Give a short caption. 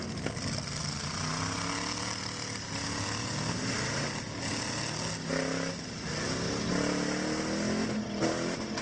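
Several demolition-derby trucks' V8 engines revving hard over and over, their pitch repeatedly rising and falling, with a few short thuds among them.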